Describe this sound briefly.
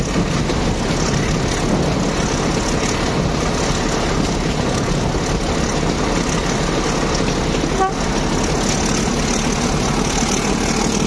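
Metre-gauge passenger train running at speed behind a diesel locomotive: a steady low engine drone mixed with loud, even wheel and rushing-air noise.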